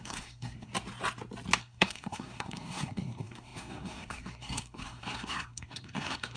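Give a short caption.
A corrugated cardboard shipping box being pulled open by hand: cardboard flaps scraping and rubbing, with a run of sharp clicks and snaps.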